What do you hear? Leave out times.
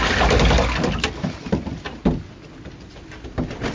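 Young racing pigeons cooing in a small loft, with several bursts of wing-flapping and splashing as they bathe in a shallow crate of water.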